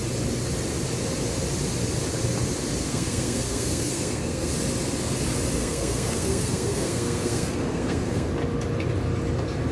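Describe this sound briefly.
Stationary C301 metro train idling at the platform with its doors open: a steady hum and a high hiss.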